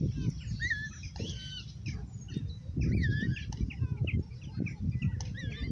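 Small songbirds singing: a string of varied short chirps and sliding whistled notes. Low, irregular muffled rumbling runs underneath and is the loudest part.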